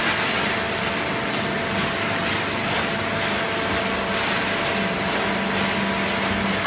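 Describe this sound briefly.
Horizontal baler and its chain conveyor running: a steady machine hum with a few held tones over a constant hiss. Several brief clattering rustles of waste paper break through it.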